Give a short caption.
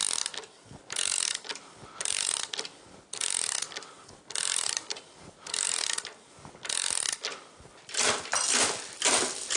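Slide hammer yanking on a chain hooked around the seized bearing carrier of a MerCruiser Bravo 2 lower unit.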